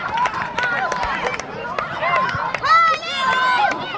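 Many boys' voices shouting and cheering over one another in celebration. There is one loud, high-pitched yell about three seconds in.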